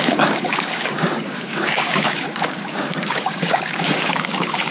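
A hooked rockfish (striped bass) thrashing at the surface beside a kayak: irregular small splashes of water, with short knocks among them.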